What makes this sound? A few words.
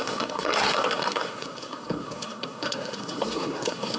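plastic bag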